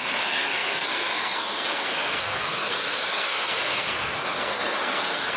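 Dyson Supersonic hair dryer blowing on a low setting: a steady airy hiss that grows a little louder and brighter about three and a half seconds in and again near the end.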